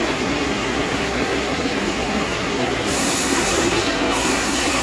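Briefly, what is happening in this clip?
New York City subway train running through the station, a loud, steady rumble of wheels and running gear on the rails.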